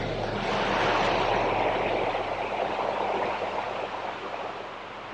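Steady roar of a rain-swollen creek's rushing floodwater through an open truck window, easing off somewhat near the end, with the truck's engine running low underneath.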